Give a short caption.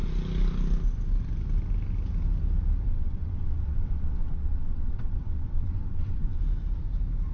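Steady low rumble of a car's engine and tyres heard from inside the moving car's cabin.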